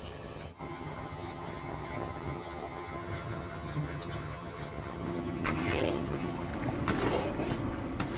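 Steady background noise, then from about halfway a metal ladle clanking and scraping against a pot of coconut-milk curry several times.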